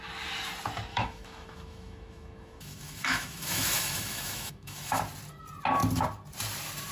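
Kitchen handling noises: about four sharp knocks of things set down on a wooden countertop, with rustling between them, in the second half from a thin plastic bag of garlic bulbs being handled.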